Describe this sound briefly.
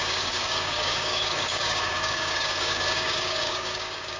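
Lucas Mill swing-blade sawmill running.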